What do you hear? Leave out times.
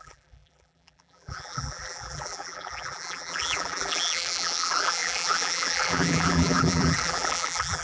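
Brushless motor of a ZD Racing B10E 1/10 RC buggy (3650-size, 3900 kV, run on 3S) whining as the buggy is driven hard over rough grass, rising and falling with the throttle, with low rumbling underneath.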